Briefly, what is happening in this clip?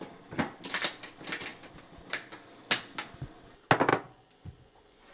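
Kitchenware being handled at a counter: scattered light clinks and knocks of dishes and utensils.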